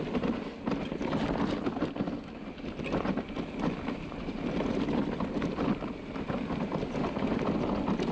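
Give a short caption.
Mountain bike rolling fast downhill over a rough, stony track: a dense, steady crunch and rattle of tyres and bike.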